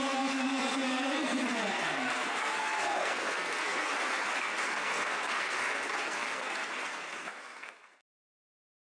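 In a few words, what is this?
applause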